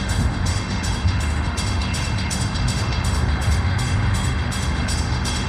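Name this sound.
train horn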